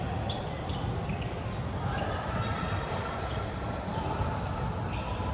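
Busy sports-hall din during indoor volleyball: scattered sharp knocks of volleyballs being hit and landing, over a steady background of voices echoing in the large hall.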